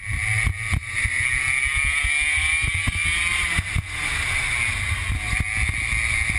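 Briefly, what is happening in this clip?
Onboard sound of a two-stroke racing kart engine at full racing speed.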